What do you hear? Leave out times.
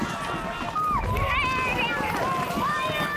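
Riders' voices calling and shouting over reindeer running through snow.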